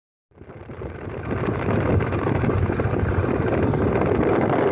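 Wind buffeting the microphone and road noise from a moving vehicle. It fades in from silence about half a second in, then stays steady.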